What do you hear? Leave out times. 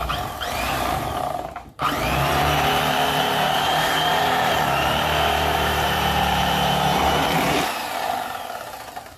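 Electric fillet knife running as it saws through a crappie, with a steady motor whine.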